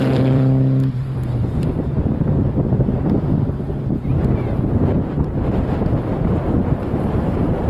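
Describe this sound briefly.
Two rally cars passing one after the other at full throttle on a special stage. The engines rev up through the gears.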